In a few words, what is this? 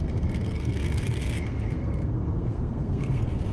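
fishing reel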